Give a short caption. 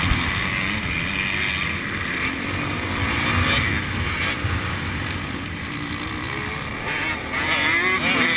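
Motocross dirt bike engine heard from on board, revving up and falling back again and again as it goes through the gears at race pace, with other dirt bikes' engines around it and a rumbling low buffeting on the microphone.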